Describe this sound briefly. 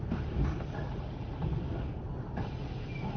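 Inside a moving bus: the diesel engine drones steadily as the bus cruises.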